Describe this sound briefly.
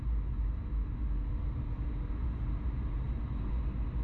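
Airbus A220-100's Pratt & Whitney PW1500G geared turbofan engine in reverse thrust on the landing rollout, with a squeaky spooling whine from the reversers.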